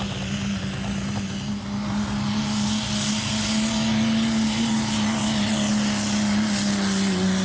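Dodge diesel pickup's engine held at full throttle under load on a truck pull, a steady drone that grows louder about one and a half seconds in.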